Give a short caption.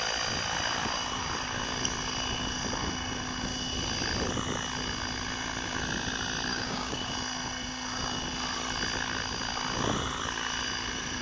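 HK600GT 600-size electric RC helicopter flying with a steady high whine from its brushless motor and gears over the rotor noise.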